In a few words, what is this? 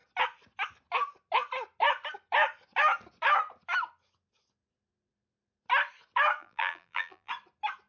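puppy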